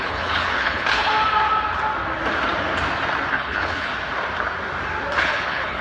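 Ice hockey game sound in a rink: a steady din of crowd and play, broken by four sharp knocks of puck and sticks against the boards, with a low thud at the very start.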